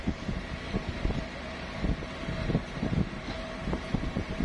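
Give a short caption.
Wind buffeting the microphone in irregular gusts over the steady drone of a workboat's engine.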